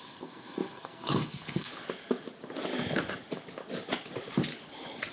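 Scissors cutting the packing tape on a cardboard card case, with the box handled, knocked and slid on a table: irregular taps and scrapes. The loudest is a thump about a second in.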